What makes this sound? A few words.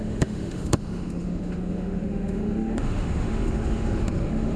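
motorcycle engine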